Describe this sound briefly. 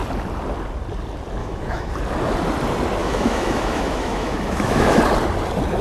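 Small waves washing onto a sandy shore, with wind rumbling on the microphone.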